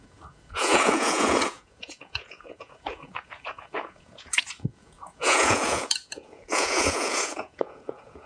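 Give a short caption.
A person slurping spicy instant ramen noodles in about six long, noisy pulls, with chewing and small wet mouth sounds between them.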